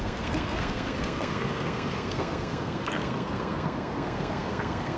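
Shallow river current rushing steadily over a riffle, with a few faint clicks from handling.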